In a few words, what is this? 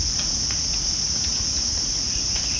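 insects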